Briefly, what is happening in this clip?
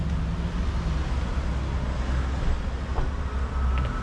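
City street traffic: a steady rumble of cars passing.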